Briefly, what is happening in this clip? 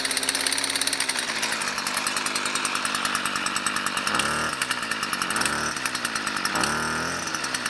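Stihl FS 55 brush cutter's small two-stroke engine running steadily, with a buzzing note.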